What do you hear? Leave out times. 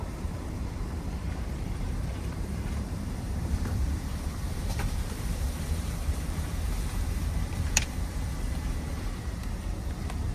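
Car driving along a road, heard from inside the cabin: a steady low engine and tyre rumble.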